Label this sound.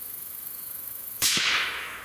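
rifle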